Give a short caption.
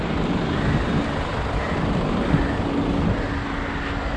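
Wind buffeting the camera microphone while cycling, over road traffic noise.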